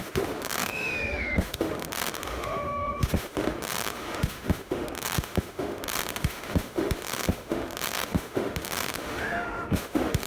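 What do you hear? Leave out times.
Consumer fireworks going off overhead: an irregular string of sharp bangs from launches and bursts over a constant crackle of crackling stars.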